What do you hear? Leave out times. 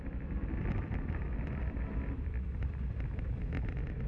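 Polaris RZR XP 1000 side-by-side driven hard over a gravel dirt trail: its parallel-twin engine running under load, with knocks and rattles from the rough ground and wind on the microphone.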